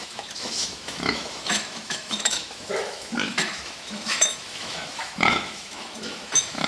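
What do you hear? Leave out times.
Fattening pigs in a pen grunting, many short, irregular grunts one after another, mixed with sharp clicks.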